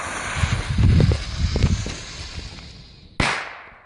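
A firecracker's fuse hisses as it is lit with a jet-flame lighter, followed by footsteps through the forest undergrowth. About three and a half seconds in, a Pyro Cracker firecracker goes off with a single sharp bang that echoes away.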